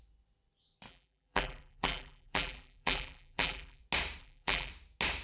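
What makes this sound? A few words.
hammer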